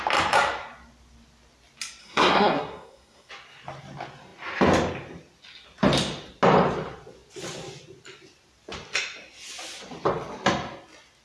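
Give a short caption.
Hands working on a Husqvarna 390XP chainsaw as its clutch cover is taken off and the guide bar is fitted. About a dozen irregular knocks, clicks and scrapes of plastic and metal parts, some of them set down on a wooden bench.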